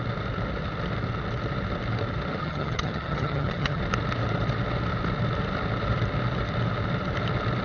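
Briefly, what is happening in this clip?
Motorcycle engine running steadily at road speed under a rush of wind noise, slowly getting louder.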